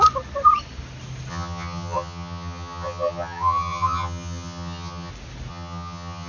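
Hens clucking softly: a few short clucks in the first second, then one longer call that rises and falls, about three to four seconds in.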